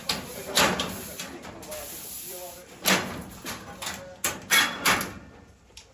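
Underdeck ceiling panel being pushed up and fitted into its carrier rails: a series of sharp knocks and clacks, about half a second in and again from about two and a half to four and a half seconds in, as the panel is locked in place.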